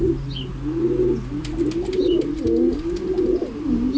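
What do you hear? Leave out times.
Male domestic pigeon cooing in courtship display, one low, rolling coo after another with hardly a break.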